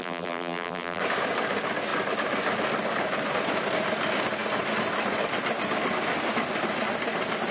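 Townsend (Fairmor) tractor's engine running steadily as the tractor drives along, a loud continuous clattering run with no let-up.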